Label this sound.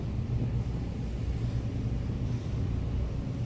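boat engine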